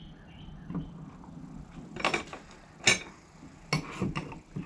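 Metal tools and hydraulic valve parts being handled on a steel workbench: a series of separate sharp metallic clinks and knocks, roughly one a second.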